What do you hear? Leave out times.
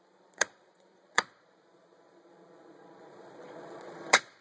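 Axe blows driving felling wedges into a large cedar's cut.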